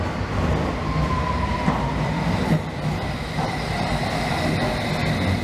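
London Underground S Stock train pulling into a station and slowing: a steady rumble of wheels and traction motors on the track, with a faint, slightly falling squeal about half a second in.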